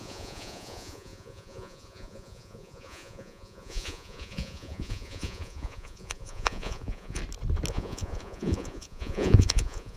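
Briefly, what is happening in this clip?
A harness-mounted action camera scrapes and knocks against carpet and fur as a freshly showered dog rubs and rolls on the floor.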